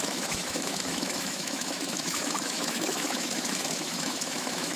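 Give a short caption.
Mountain spring water gushing steadily from several spouts of a stone wall fountain and splashing into the stone basin below.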